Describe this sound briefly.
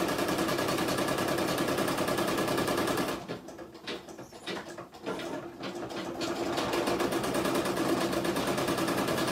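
Home embroidery machine stitching steadily at speed.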